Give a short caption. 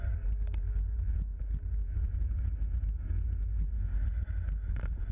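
Riding a loaded mountain bike over rough ground: wind buffeting the microphone, with rattling and clicking from the bike and tyres.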